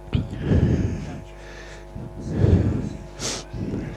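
Two muffled, breath-like puffs of air on a close microphone, about two seconds apart, the first starting sharply, over a faint steady hum.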